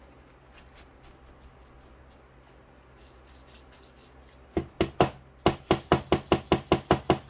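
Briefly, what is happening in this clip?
Scattered light clicks and knocks of objects being handled.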